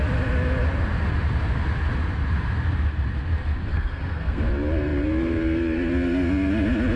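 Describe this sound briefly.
1985 Honda CR250R's 250 cc two-stroke motocross engine at race throttle, revving up and dropping back in repeated rising sweeps.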